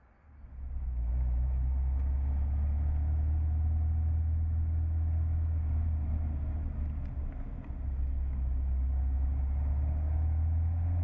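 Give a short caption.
Citroën DS 21's four-cylinder engine and road noise heard from inside the cabin while driving: a steady low drone.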